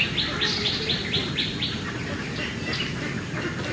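A bird chirping in a quick, even series of about four short chirps a second, dying away after about two seconds into a few scattered fainter chirps.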